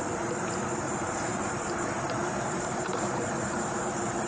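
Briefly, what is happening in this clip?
Steady, unbroken high-pitched insect chorus of crickets or similar insects in a marsh.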